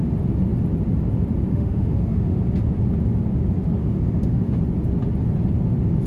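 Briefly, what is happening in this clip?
Steady low rumble of a jet airliner in flight, engine and airflow noise heard from inside the passenger cabin.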